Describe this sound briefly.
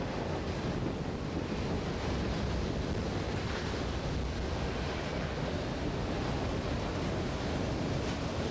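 Loaded autorack freight cars rolling past: a steady, loud rumble of steel wheels on rail, with the clack of wheels passing over rail joints now and then.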